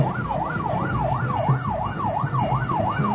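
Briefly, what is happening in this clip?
Vehicle siren on a fast yelp.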